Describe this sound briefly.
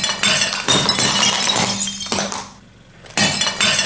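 Brittle things crunching, cracking and snapping as a car tyre rolls over and crushes them. The sound comes in four dense runs of sharp cracks with short breaks between them.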